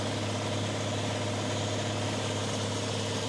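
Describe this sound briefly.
Tractor engine running steadily while mowing hay with a disc mower, a constant low hum with no break.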